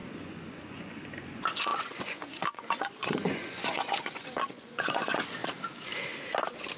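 Split firewood pieces being handled, knocking and clattering against each other as they are set down. A run of sharp, irregular wooden knocks starts about one and a half seconds in, after a quiet start.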